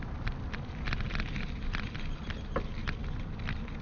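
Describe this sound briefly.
Bicycle ride heard through a camera on the bike: a steady low rumble of wind and tyres on pavement.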